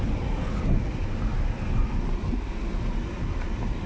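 Car driving along an unpaved dirt track, heard from inside the cabin: a steady low rumble of engine and tyres on the rough surface.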